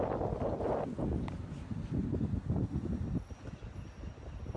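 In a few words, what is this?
wind noise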